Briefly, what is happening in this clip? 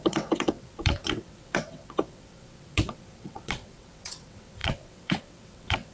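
Lubed switches of a 60% mechanical keyboard being typed on fast, in quick runs of keystrokes broken by short pauses.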